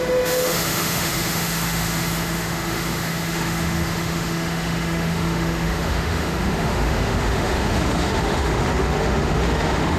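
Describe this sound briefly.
New York City subway train in a station.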